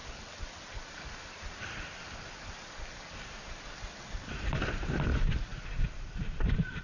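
Stunt scooter rolling over plywood skate ramps with a steady rushing wheel-and-air noise, then a cluster of loud knocks and clatters about five seconds in as the scooter bangs against the ramp and is jolted around.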